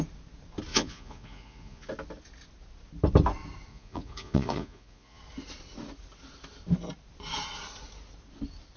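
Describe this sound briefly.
Irregular knocks and clunks of tools and a steel G-clamp being picked up, moved and set down on a wooden workbench.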